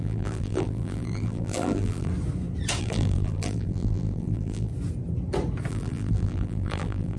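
Chess pieces being set down and moved on a wooden board, with presses of a chess clock: a handful of sharp clicks and knocks, the loudest about two and a half seconds in, over a steady low room hum.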